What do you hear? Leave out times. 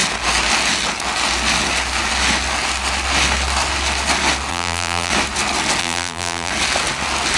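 A lathered mesh bath loofah squeezed and kneaded by hand in thick soap foam: steady wet squelching with a fine crackle of popping bubbles.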